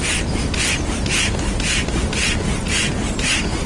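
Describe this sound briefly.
Hand pump inflating an inflatable stand-up paddleboard.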